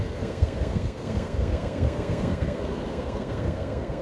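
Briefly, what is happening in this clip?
Heavy surf: a steady low roar of large waves breaking and rushing through whitewater.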